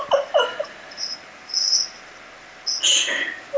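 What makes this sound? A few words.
laughter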